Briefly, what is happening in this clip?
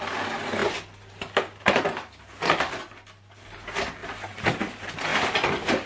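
A cardboard shipping box being opened by hand: scattered knocks, clicks and scrapes as the packing tape is cut.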